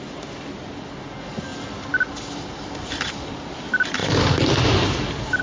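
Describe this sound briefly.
Two heavy thuds of a body hitting a tatami mat as an aikido partner is thrown and takes breakfalls.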